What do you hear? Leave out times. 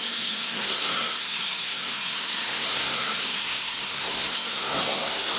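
Red-hot steel horseshoe pressed onto a horse's hoof, the hoof horn hissing and sizzling as it burns.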